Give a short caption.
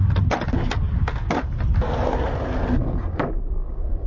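Skateboard wheels rolling on concrete, with repeated sharp clacks of boards hitting the ground.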